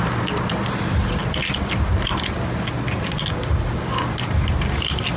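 Scattered small clicks and taps of plastic ink dropper bottles being handled and a cap twisted off, over a steady low hum.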